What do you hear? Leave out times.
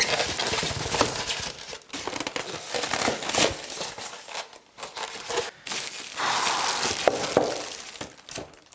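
Plastic and cardboard packaging crinkling and rustling as a boxed appliance is unpacked by hand, with a few sharp knocks and clacks among it.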